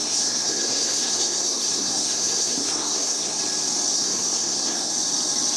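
Steady, high-pitched drone of an insect chorus from the surrounding trees, with faint voices under it.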